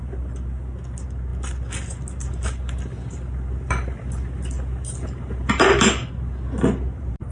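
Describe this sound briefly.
Chopsticks and a glass dipping bowl clinking, with scattered clatter of dishes being handled.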